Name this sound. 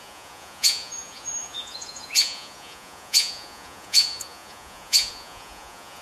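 songbird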